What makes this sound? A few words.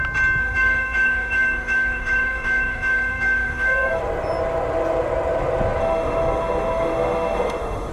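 train horn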